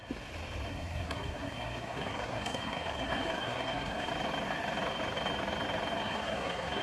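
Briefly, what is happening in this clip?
A steady low mechanical rumble with a few sharp light knocks while stainless steel square tubes are handled on a workbench.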